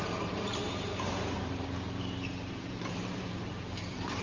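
Badminton rackets striking a shuttlecock in a rally: a few sharp pings spaced about a second apart, over a steady low hum.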